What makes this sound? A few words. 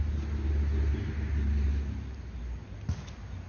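car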